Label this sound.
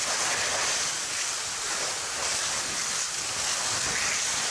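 fire hose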